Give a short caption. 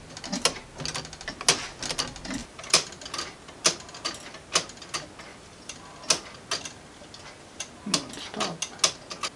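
3D-printed plastic weight-driven clock being wound with a hand crank.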